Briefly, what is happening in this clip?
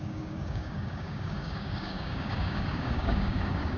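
A bus approaching, its engine and road noise growing steadily louder.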